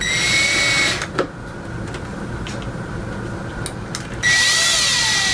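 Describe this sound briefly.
Ridgid cordless drill/driver driving screws into a plastic ceiling grille cover, in two runs with a few clicks between. The motor's whine rises and falls in pitch, and the first run pauses briefly. The screws are being run in just to snug.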